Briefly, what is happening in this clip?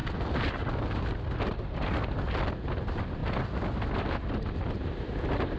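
Strong wind blasting the microphone from a moving freight train, a loud steady rush with frequent irregular knocks and rattles.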